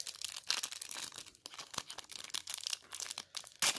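Foil trading-card pack wrapper crinkling and tearing as it is pulled open by hand: a run of irregular crackles, with a louder rip near the end as the pack gives way.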